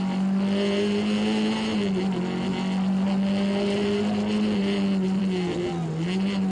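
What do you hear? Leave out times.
Lancia Beta Montecarlo rally car's four-cylinder engine at speed, heard from inside the cabin.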